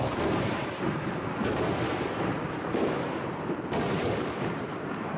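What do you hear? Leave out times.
Aerial fireworks shells bursting in a continuous barrage.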